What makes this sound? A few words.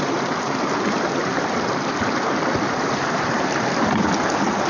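footsteps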